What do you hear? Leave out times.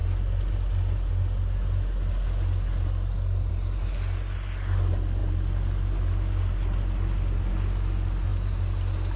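Small outboard-powered fishing boat under way: the motor running steadily while water rushes in the wake and wind rumbles on the microphone.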